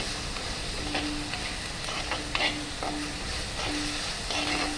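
Chopped onions, green chillies and curry leaves sizzling in hot oil in an earthenware clay pot, with a spatula stirring and scraping them around the pot in short strokes while they sauté.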